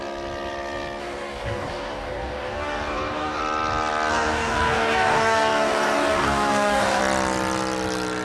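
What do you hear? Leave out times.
Radio-controlled Spacewalker model floatplane's engine and propeller running in flight, the note sliding up and down in pitch as it manoeuvres.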